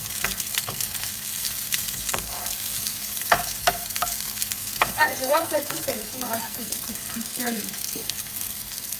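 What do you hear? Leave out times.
Sliced mushrooms sizzling in hot oil in a frying pan on a gas hob.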